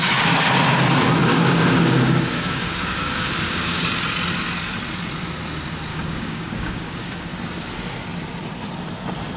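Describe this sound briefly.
Steady road and engine noise heard from inside a slowly moving car.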